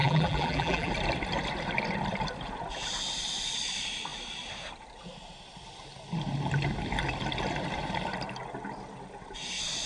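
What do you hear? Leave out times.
A scuba diver breathing through a regulator underwater.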